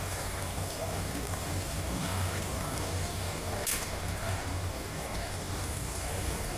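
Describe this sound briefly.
Half-cooked chicken curry simmering steadily in a pot on the stove while par-boiled rice is spooned on top.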